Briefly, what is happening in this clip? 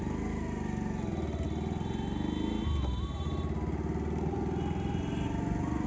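Bajaj Pulsar 125's single-cylinder engine running as the motorcycle is ridden, its low note swelling and easing a few times, mixed with road and wind noise.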